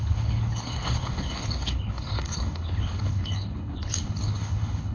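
A fabric drawstring bag being stuffed and pulled closed: faint rustling, with one sharp click about four seconds in, over a steady low hum.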